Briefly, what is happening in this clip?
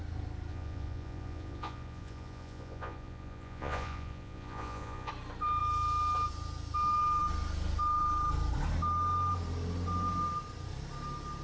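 Toyota forklift working, its engine running low and steady with a few clunks as it takes a coil off a flatbed trailer.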